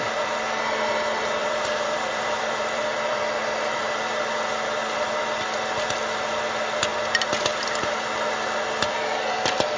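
West Bend Air Crazy hot-air popcorn popper running: its fan and heating element blow steadily with a hum, while corn kernels pop in the hot air. At first the pops are few and scattered, then they come faster near the end as the batch gets going.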